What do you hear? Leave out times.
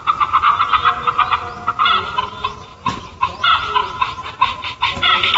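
Domestic fowl calling.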